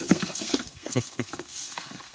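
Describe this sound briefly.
Half LaMancha, half Nigerian Dwarf dairy goats moving about on wooden boards: irregular clattering taps of hooves.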